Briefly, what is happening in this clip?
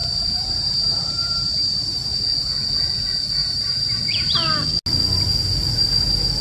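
Insects droning in one steady high note without a break, with a few short chirps and calls over it.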